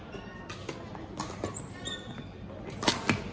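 Badminton rally: sharp cracks of rackets striking the shuttlecock at irregular intervals, with short shoe squeaks on the court floor. The loudest run of hits comes about three seconds in.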